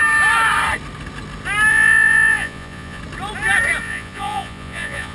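People shouting in long, high-pitched held calls: one at the start, a second and loudest one about one and a half seconds in, then several shorter calls, heard over a steady rush of wind noise.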